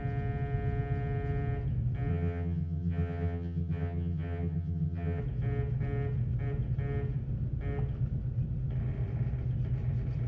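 Tormach 15L Slant-PRO CNC lathe's axis drive whining as the tool holder is jogged in to touch off on a paper feeler. The whine is steady at first, then comes in short pulses about twice a second as the axis is stepped in by small increments, and stops about seven and a half seconds in. A steady low machine hum runs under it.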